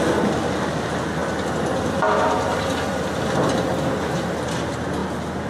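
Demolition excavator crushing a reinforced-concrete building: continuous crackling and crumbling of falling concrete rubble, with a sharp metallic clang about two seconds in and a smaller knock about a second later.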